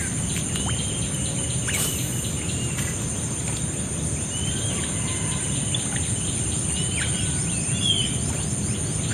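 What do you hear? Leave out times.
Lakeside morning ambience: a steady, high-pitched insect drone runs throughout, with birds chirping and whistling in short calls here and there over a low background rumble.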